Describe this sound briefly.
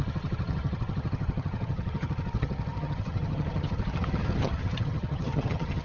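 Yamaha XT660Z Ténéré's single-cylinder engine running steadily under way, with a few brief knocks and clatters from riding over rough ground.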